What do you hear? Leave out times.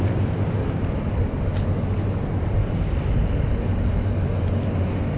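Steady wind rumble on the microphone, with water washing around a small boat.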